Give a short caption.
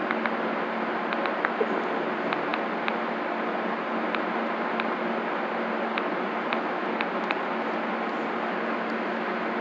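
Steady room hiss with a faint low hum, broken by a scattered handful of small light clicks and taps, like a hand handling a phone.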